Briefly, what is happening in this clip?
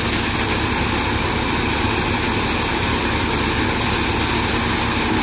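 Tractor-driven thresher running steadily under load as dry chickpea plants are fed into it, its drum and fan making a constant dense noise with the Swaraj tractor's engine beneath.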